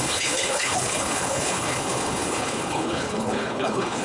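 Wok stir-frying: a steady sizzle with three sharp metal clinks about half a second in. The high hiss falls away near the end.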